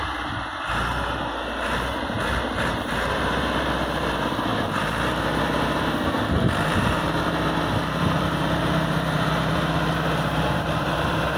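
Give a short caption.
Massey Ferguson 385 tractor's diesel engine running steadily while it pulls a disc harrow through dry soil.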